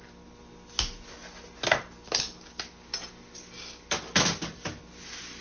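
Kitchen dishes and utensils being moved and set down on the counter: a series of separate knocks and clinks, with a denser clatter about four seconds in.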